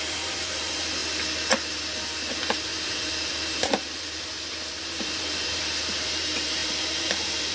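A few light metallic clicks and taps as a screwdriver and electric horn parts are handled on a metal workbench, the clearest about two seconds in and about four seconds in, over a steady hiss and low hum.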